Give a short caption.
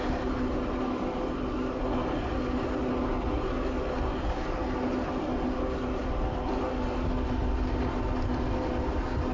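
Steady riding noise of an electric bike under way: a constant hum from the e-bike's motor over a low rumble of wind on the microphone.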